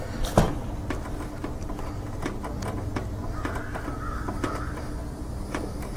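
Small metal clicks and taps as hands work a lawn tractor's carburetor loose from the Briggs & Stratton engine, with a sharper click about half a second in.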